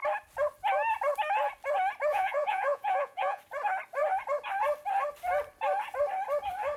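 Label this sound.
beagle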